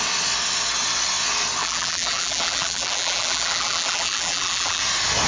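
Compressed-air undercoating spray gun hissing steadily as it sprays rust-proofing oil through its nozzle down the inner seam of a car door.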